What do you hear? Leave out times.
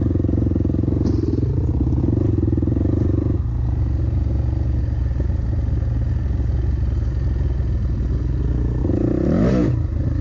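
Dirt bike engine running steadily on a bush trail ride, the throttle closing briefly a few times.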